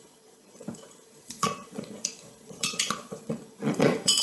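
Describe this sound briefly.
Metal parts of a small lever corkscrew clicking and knocking against the glass neck of a wine bottle as its lever is set on the lip and worked.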